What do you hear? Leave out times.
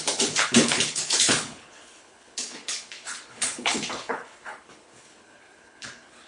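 Cats scrambling after a small glittery toy ball on a hard floor: fast clattering of paws and claws with the ball skittering. It comes in two flurries.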